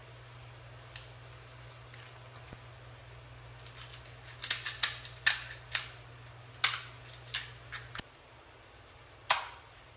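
Kitchen shears snipping through a lobster tail's shell: a series of sharp snips beginning about three and a half seconds in, then one more near the end.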